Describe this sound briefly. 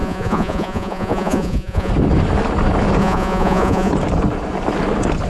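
Polygon Siskiu T8 mountain bike rolling down a steep, loose trail: tyres crunching over gravel and rock, with irregular knocks and rattles from the bike as it hits rocks. Wind buffets the microphone.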